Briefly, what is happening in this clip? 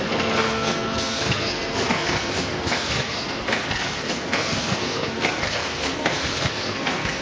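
Ideal GA 400 1600 automatic cable tray welding line running: a dense, continuous mechanical clatter with many irregular clicks and knocks.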